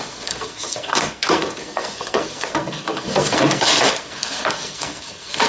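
Plastic door trim panel being handled against a car's rear door as it is refitted: irregular light knocks, scrapes and rustles.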